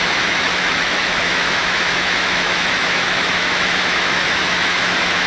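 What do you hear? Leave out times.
Steady rushing of airflow over the onboard camera of an FPV RC glider in flight, with a steady low hum beneath it.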